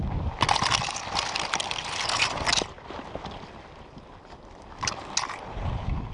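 Conifer branches and needles rustling and scraping right against the microphone as a person pushes through and handles a small pine tree, loud for about two seconds. Two short brushing scrapes follow about five seconds in.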